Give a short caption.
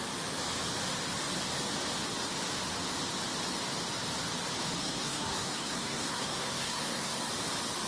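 Textile mill machinery running: a loud, steady, even noise with no breaks.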